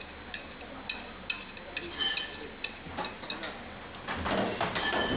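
Wooden chopsticks and ceramic tableware clinking: a series of sharp, ringing clicks. A louder, noisier stretch of clatter comes near the end.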